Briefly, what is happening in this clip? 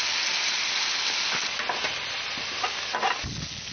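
Bacon and eggs sizzling on a flat steel griddle with a steady hiss.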